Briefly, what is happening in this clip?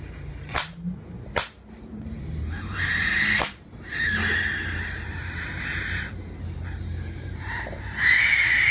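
High-voltage arcs drawn from a CRT monitor's flyback transformer.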